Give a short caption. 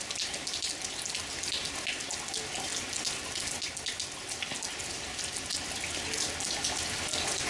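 Steady rain falling.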